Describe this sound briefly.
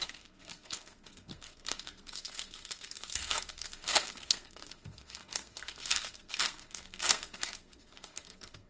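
Foil trading-card pack wrappers being torn open and crinkled by hand, an irregular run of crackling rips.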